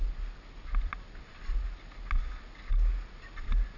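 Crampon-shod boots crunching into firm snow in slow, uneven steps, a sharp crunch about once a second. Wind buffets the microphone as a low gusting rumble, loudest about three seconds in.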